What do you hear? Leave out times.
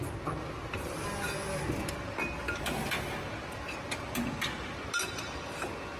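CNC press brake running with a steady low hum, while sheet metal is handled against its backgauge: a string of sharp metallic clicks and knocks.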